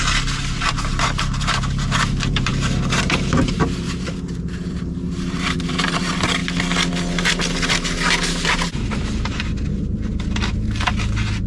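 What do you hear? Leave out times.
Scissors snipping through thin flip chart paper, with the large sheet rustling and crinkling as it is handled and shifted.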